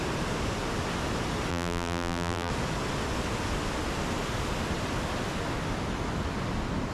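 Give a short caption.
Steady, loud rush of a large waterfall heard from right at its brink: an even wash of falling water with no breaks.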